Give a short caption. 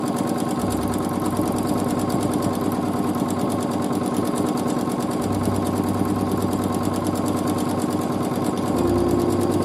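Domestic sewing machine running continuously during free-motion quilting, the needle stitching at a steady fast rate, with a low motor hum that swells and drops a few times.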